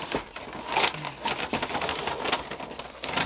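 Brown packing paper and cellophane wrap crinkling and tearing as they are ripped open by hand, pushed apart with an airsoft box magazine, in irregular rustles with a few louder rips.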